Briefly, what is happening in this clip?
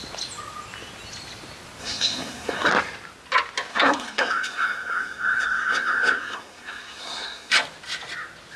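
Crows cawing, with a series of sharp thunks as the pickup truck's doors are shut.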